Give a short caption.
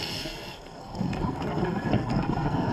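Scuba diver breathing through a regulator underwater.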